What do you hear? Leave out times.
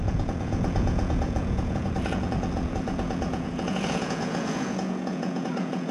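Yamaha Jog scooter engine idling steadily, running after sitting unused for over two months; its carburetor has not fouled.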